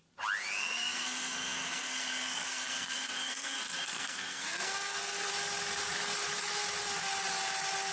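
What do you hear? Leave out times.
Electric hand mixer whisking egg-and-sugar batter in a glass bowl.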